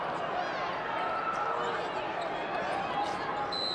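Basketball game sound in an arena: a ball bouncing and sneakers squeaking on the hardwood over crowd chatter and voices, with a brief high whistle near the end.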